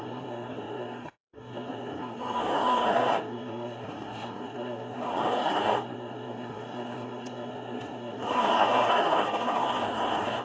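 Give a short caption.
Wood lathe running with a steady hum while a hand-held turning tool cuts a spinning Osage orange spindle, the cutting hiss coming and going in short strokes.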